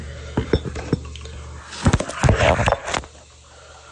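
Hard objects knocking and clinking close to the microphone as things are handled: a few light clicks, then a cluster of louder knocks and clinks about two to three seconds in.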